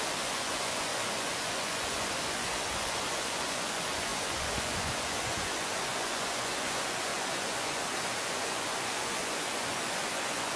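Low waterfall pouring over stepped rock ledges into a pool: a steady, even rush of water that does not change in loudness.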